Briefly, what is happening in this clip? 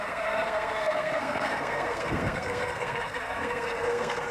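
Electric drive motor of a 1964 lawn tractor converted from gas to electric, whining steadily as the tractor drives along.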